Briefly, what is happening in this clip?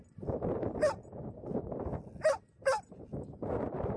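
A dog barking, about seven short barks at uneven intervals, over a steady low rushing noise.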